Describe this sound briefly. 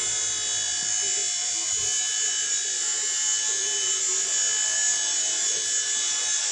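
Small electric RC helicopter's rotor motors running with a steady high-pitched whine.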